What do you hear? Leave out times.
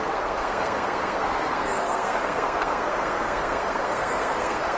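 Steady rush of a shallow mountain river flowing over stones.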